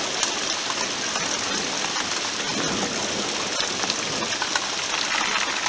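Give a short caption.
Heavy thunderstorm rain, really coming down: a steady hiss of dense, fine drops.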